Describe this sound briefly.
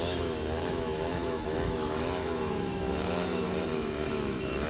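Motorcycles running along a road, their engine note wavering up and down in quick, regular waves over a steady hum.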